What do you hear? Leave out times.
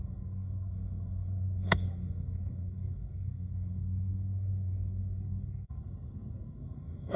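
Golf club striking a ball off the tee.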